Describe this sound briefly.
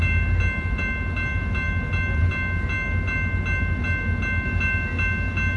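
Railroad grade-crossing warning bell ringing steadily and continuously, over a low rumble of the train and wind.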